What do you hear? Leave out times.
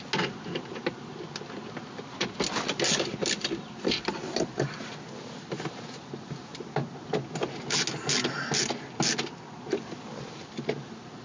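A screwdriver turning the screws of a car's plastic overhead console, in several runs of rapid clicking with short pauses between.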